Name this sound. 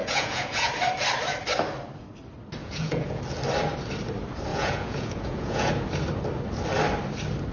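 hand plane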